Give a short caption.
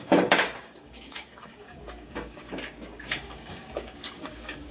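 Close-miked mouth sounds of a person eating rice and fish with bare hands.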